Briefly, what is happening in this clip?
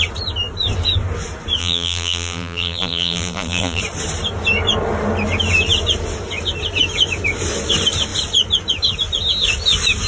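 A small flock of young pullets peeping constantly, a dense chatter of many short, high, falling chirps, with a few faint clicks underneath.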